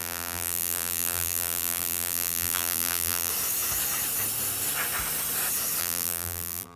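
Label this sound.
airbrush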